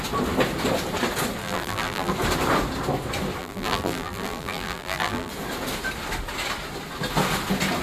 de machinekamer achter de bowlingbanen
the machine room behind the bowling